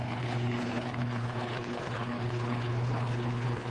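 Sustained high-voltage arc across a substation switch, uncontrolled: a loud, harsh crackling buzz over a deep steady hum.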